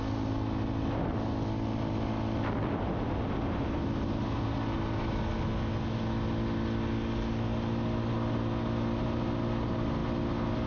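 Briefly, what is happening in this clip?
Motorcycle engine running at a steady cruising speed, an even drone with no revving, over steady wind and road noise.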